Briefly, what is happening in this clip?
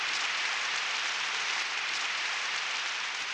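Audience applauding, a steady even clatter of many hands clapping.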